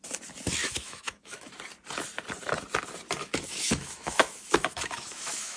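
Cardboard retail box being torn open by its pull tab and the lid unfolded: a scraping, tearing rustle of card with many small clicks and snaps, starting about a third of half a second in and going on in fits.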